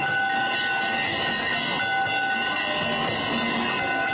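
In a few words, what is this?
festival crowd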